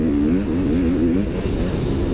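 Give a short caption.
KTM 250F four-stroke single-cylinder motocross engine heard from on the bike, its revs rising and falling over and over as it accelerates, shifts and rolls off through the track.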